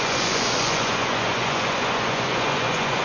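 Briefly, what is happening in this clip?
Steady rushing noise of an underground subway platform with a train at it.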